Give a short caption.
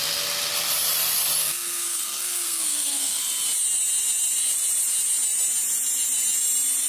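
An angle grinder with an abrasive disc grinding rust off a steel sword blade, its motor pitch wavering under load across several cuts.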